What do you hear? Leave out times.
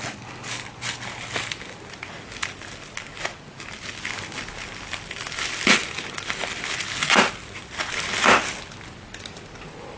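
Plastic bubble wrap being unwrapped and handled, crinkling and rustling.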